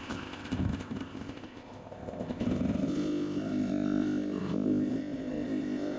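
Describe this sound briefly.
2017 Husqvarna TE 250 two-stroke enduro engine ridden uphill on a rough trail.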